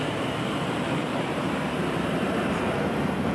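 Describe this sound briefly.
Steady, even hubbub of a large, busy exhibition hall. No single event stands out.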